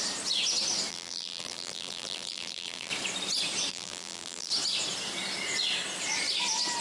Trento, Villamontagna - Sunrise on my balcony
Villamontagna Trentino, Italy